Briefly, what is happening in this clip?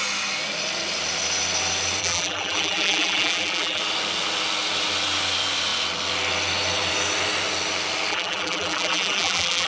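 Angle grinder fitted with a belt-sander attachment running in two spells.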